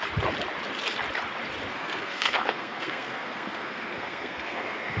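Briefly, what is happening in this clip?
Shallow mountain stream running over rocks: a steady hiss of moving water, with scattered light knocks and clicks throughout.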